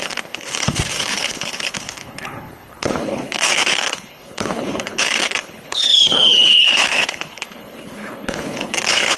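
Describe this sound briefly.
Aerial fireworks going off in quick succession.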